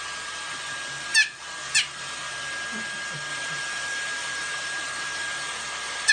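Hair dryer blowing steadily with a constant high whine. A few short, high-pitched yips from a small puppy cut in, loudest about a second in and near the end.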